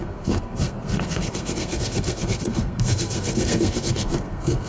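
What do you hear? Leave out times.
Pencil scratching on soft leather as a flower outline is traced around paper templates: a dense run of short, quick strokes.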